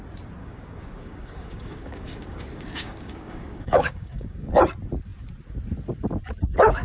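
A dog giving several short barks in the second half.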